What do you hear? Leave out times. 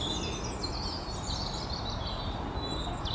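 A steady background hiss with many short bird chirps scattered throughout.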